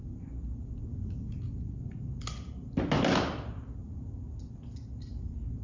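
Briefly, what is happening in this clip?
Handling noise from wiring work: faint clicks over a low steady hum.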